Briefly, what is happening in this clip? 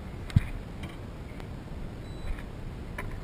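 Mostly quiet.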